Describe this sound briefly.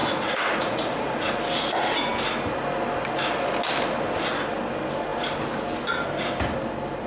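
Kitchen knife cutting raw pork neck on a wooden chopping board, with irregular knocks and scrapes of the blade against the wood and light clinks as the knife and pieces are handled.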